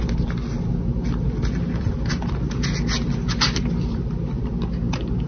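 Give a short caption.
Light scratching and clicking of fingers and fingernails handling a Tory Burch Kira leather bi-fold wallet, its card slots and its paper price tag, over a faint low hum.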